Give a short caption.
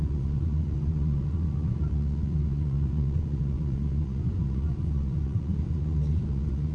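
Boeing 777-300ER cabin noise on final approach, heard beside the wing: a steady low rumble of the GE90-115B engines and airflow over the extended flaps.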